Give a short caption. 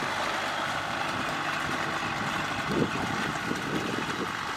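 Kubota M6040SU tractor's diesel engine running steadily under load as it pulls a rear rotary cultivator through deep mud.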